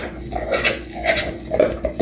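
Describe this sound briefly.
A steady low hum.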